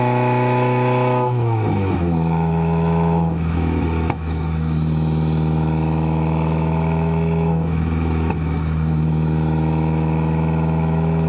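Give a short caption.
Exhaust of a 2015 Subaru WRX's turbocharged 2.0 flat-four, straight-piped through a catless J-pipe and single-wall axle-back, heard right at the tailpipe while driving.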